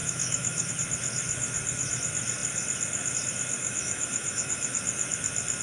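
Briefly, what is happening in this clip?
Chorus of night insects such as crickets chirping steadily in high, rapid pulses, starting a moment in, with fainter lower-pitched trilling beneath.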